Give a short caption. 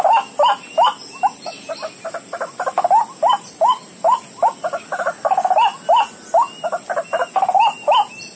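White-breasted waterhen (ruak-ruak) calling.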